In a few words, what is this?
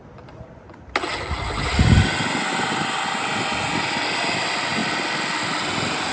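car polisher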